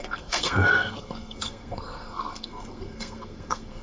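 Close-miked wet eating sounds of fufu and egusi soup being chewed: wet mouth clicks and smacks, with one louder, longer wet sound falling in pitch about half a second in.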